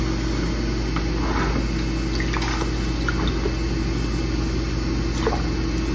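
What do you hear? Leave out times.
Electric potter's wheel running with a steady hum as the wheel head spins, while wet clay is centered and worked by hand on it, giving soft wet rubbing sounds and occasional small clicks.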